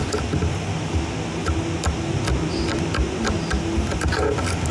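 Irregular small clicks and taps of fingers handling a phone close to its microphone, over low rumbling handling noise.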